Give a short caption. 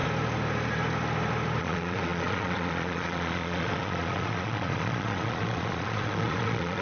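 Sonalika DI-50 RX tractor's diesel engine running steadily while under way, heard from the driver's seat.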